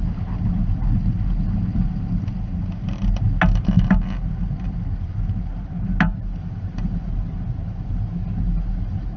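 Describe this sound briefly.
Small sailboat under way: a steady low rumble of wind and water moving past the hull, with a few sharp knocks and clicks from the rigging and hull.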